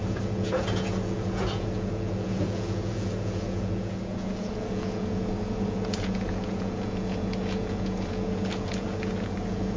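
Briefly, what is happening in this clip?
Steady machine hum of bakery kitchen equipment, a low drone with a few held tones.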